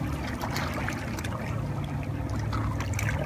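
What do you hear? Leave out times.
Lake water lapping and trickling against a rocky shore, in many small irregular splashes, over a steady low rumble.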